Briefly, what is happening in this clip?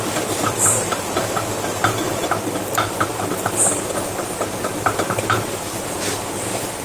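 A thin rod stirring cloudy potassium hydroxide solution in a glass tumbler, ticking lightly and irregularly against the glass, with a few louder taps; the ticking stops shortly before the rod is lifted out. A low steady hum runs underneath.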